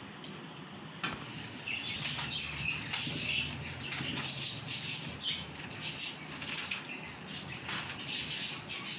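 Silicone spatula stirring and scraping sugar through a milk mixture in an aluminium pot, an irregular scratchy rustle that starts about a second in. A steady high-pitched tone runs underneath throughout.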